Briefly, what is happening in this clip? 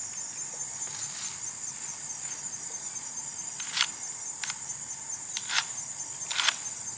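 Insects chirring steadily in a high, even drone outdoors.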